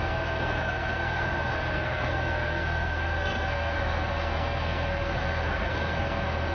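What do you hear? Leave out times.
Fendt 211P vineyard tractor's diesel engine running steadily while it pulls a Spedo Dual weeder with powered discs through the vine rows.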